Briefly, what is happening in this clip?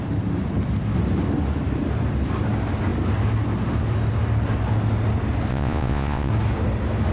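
Freight train of ballast hopper cars rolling past close by: a steady, loud rumble of steel wheels on the rails.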